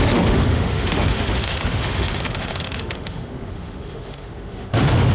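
Aerial firework shells bursting: two loud booms about five seconds apart, each followed by a long rumble that fades away.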